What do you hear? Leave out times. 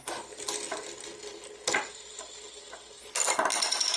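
Small metal parts of a 3D printer's bed-leveling assembly being handled as the leveling wheels come off: faint clicks and scrapes.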